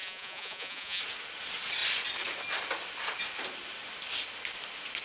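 Metal hand tools clinking and clattering as a wrench is picked out from among the tools on the bench. Scattered light clicks, with the loudest ringing clinks about two seconds in.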